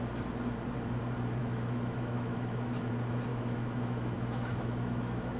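Steady electrical machine hum, like a fan or cooling unit running, with a few faint light ticks from the clear plastic box being handled.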